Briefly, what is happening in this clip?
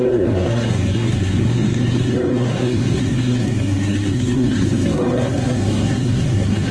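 CSX GE ES44AH diesel-electric locomotive approaching, its air horn played in a show of about eight short and longer blasts at irregular spacing. Under the horn the locomotive's diesel rumble grows louder as it nears.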